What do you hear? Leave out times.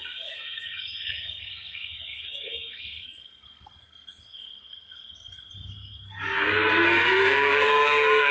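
Black-and-white dairy calves mooing.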